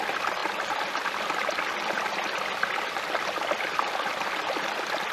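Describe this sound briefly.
Small creek trickling steadily over rocks in a little cascade.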